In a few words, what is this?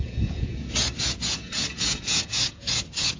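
spray can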